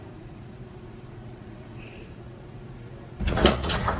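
Low steady room hum, then about three and a half seconds in a sudden clatter as an interior door is handled and opened.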